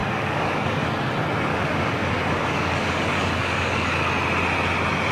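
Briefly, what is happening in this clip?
Jet engines of a departing Boeing 777 at climb power.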